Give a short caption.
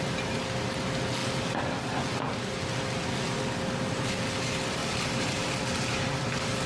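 Egg noodles with carrot and onion sizzling in a frying pan while being stirred and tossed with wooden chopsticks.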